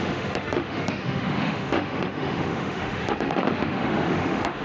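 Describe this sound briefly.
Fireworks display going off without a break.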